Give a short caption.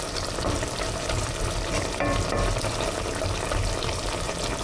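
Tuna and squid-ink sauce sizzling gently in a stainless steel pan while it is stirred with a silicone spatula, with a sharp knock now and then.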